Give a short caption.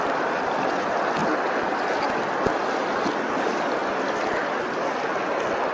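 Steady rushing noise of open water lapping and rippling.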